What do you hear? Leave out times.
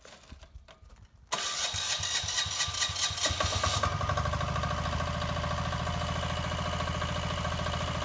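Single-cylinder diesel engine of a Motor Sich walk-behind tractor starting.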